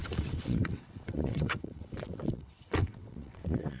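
A person climbing out of a parked car and walking off: irregular low thumps, shuffling and footsteps, with a few sharp clicks.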